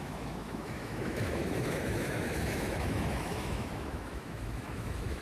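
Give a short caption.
Small waves breaking and washing up a sandy shore in slow, swelling surges, with wind buffeting the microphone.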